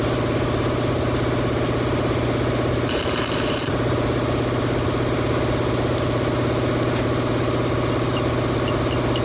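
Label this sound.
machinery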